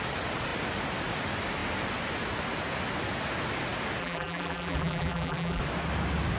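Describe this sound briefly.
Steady rushing of a fast mountain river running over rapids. The sound steps up in level a few times.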